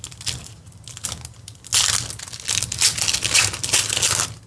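Foil wrapper of a Panini Select basketball card pack being torn open and crinkled by hand as the cards are slid out. A few light crinkles come first, then a louder stretch of tearing and crackling from about two seconds in that stops just before the end.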